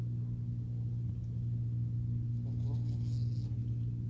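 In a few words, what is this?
bumble bee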